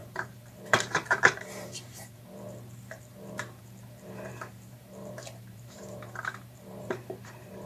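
Light clicks and taps of a painted board and a paint cup being handled and shifted on a wire rack, with a cluster of sharper clicks about half a second in, over a steady low hum.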